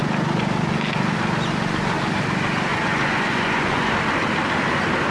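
Petrol poured from a measuring cup through a funnel into a Hero Glamour motorcycle's fuel tank, a steady faint trickle. Under it is a low engine hum that fades after about two seconds.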